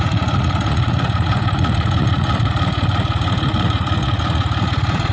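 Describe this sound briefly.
John Deere 5310 tractor's three-cylinder diesel engine running steadily as it pulls a heavily loaded trailer.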